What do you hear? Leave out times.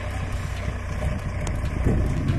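Diesel tractor engine running steadily under load as it pulls a plough through hard, dry soil.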